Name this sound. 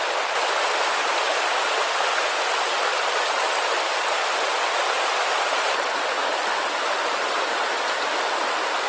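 stream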